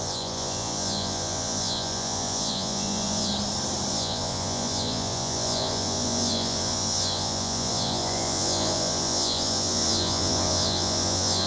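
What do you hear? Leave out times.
Cessna 172 light propeller plane droning overhead, slowly growing louder as it approaches.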